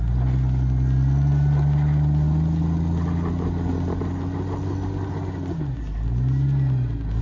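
Jeep Cherokee XJ engine working under load as it climbs a rocky ledge, held at steady revs for several seconds. About five and a half seconds in it is revved up and down in short blips, twice.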